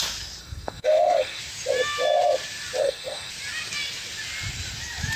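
Spotted dove cooing: a short run of low coo notes about a second in, lasting about two seconds. A sharp click comes just before it.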